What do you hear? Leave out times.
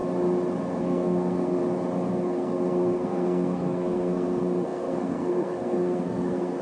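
Steady droning hum of machinery at the Puget Sound Naval Shipyard, pitched between F and F sharp, with a stack of fainter overtones above it.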